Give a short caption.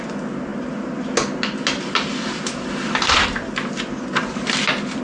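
Cut heat-transfer vinyl and its plastic carrier sheet being handled and peeled by hand: scattered small crinkles, crackles and clicks.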